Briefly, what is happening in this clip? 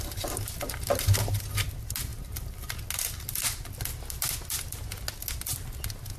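Logs burning in a fireplace, crackling with irregular sharp pops, several of them loud, over a faint steady low rumble.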